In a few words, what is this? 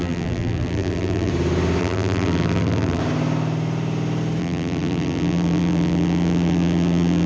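car engine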